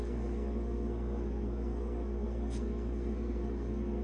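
Steady low hum of room background noise with a few faint steady tones, and one faint click about two-thirds of the way through.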